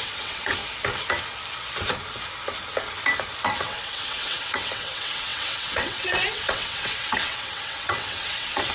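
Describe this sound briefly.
Shrimp fried rice sizzling in a metal wok as a wooden spoon stirs and turns it. The spoon knocks and scrapes against the pan in irregular sharp clacks over a steady frying hiss.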